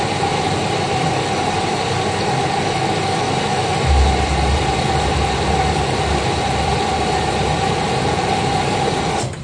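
Whirlpool FL 5065 front-loading washing machine running its rinse cycle: a steady mechanical hum with water in the drum. A deeper rumble joins about three and a half seconds in, and the noise stops abruptly near the end.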